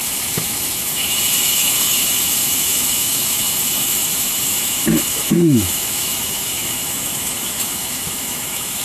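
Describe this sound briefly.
Onions sizzling in a frying pan on a propane camp stove, over the steady hiss of the burner.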